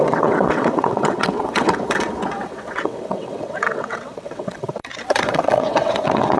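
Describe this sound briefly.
Skateboard wheels rolling over stone paving tiles, a rough rumble with many scattered clicks and knocks.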